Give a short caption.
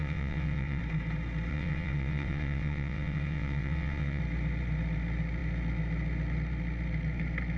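Race prototype's engine heard from the cockpit, running steadily at a near-constant pitch as the car rolls slowly.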